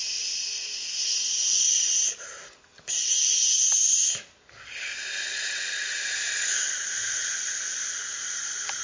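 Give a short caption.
A mouth-made hissing "pssh" imitating a toy fire extinguisher spraying at a fire. It comes in a few long hisses broken by brief pauses.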